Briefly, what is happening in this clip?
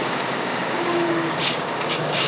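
A KamAZ heavy truck's diesel engine running steadily as the truck pulls slowly away.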